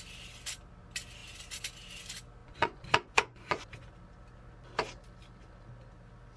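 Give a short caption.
Gift parcel being opened and handled by hand: a long run of sharp clicks, knocks and scraping.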